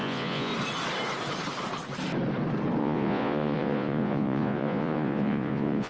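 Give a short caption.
Dense, continuous rumble and clatter of cars rolling over and crashing.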